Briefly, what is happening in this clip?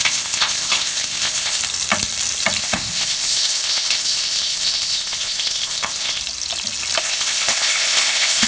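Sliced ginger and chopped onion sizzling in hot oil in a nonstick wok while a spatula stirs and scrapes with frequent clicks.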